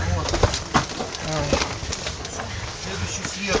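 Indistinct voices in a train carriage corridor, with a few sharp knocks and rustles from bags being carried, over a low rumble.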